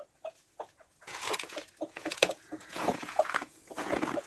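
A flock of domestic hens clucking in short, separate clucks, sparse at first and busier from about a second in.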